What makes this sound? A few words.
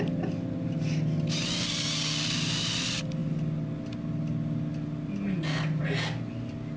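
robot motor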